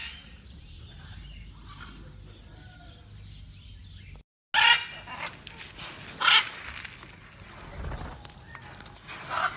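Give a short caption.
Pet parrots and other birds calling.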